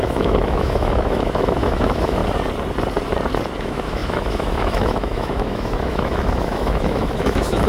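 Steady loud rumble of a ferry under way, its engines and the wind over the open deck blending into one even roar.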